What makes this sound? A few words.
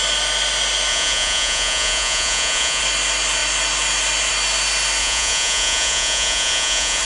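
heat gun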